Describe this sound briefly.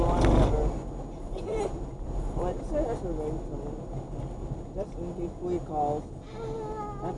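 Voices talking inside a moving car's cabin over a steady low road-and-engine rumble.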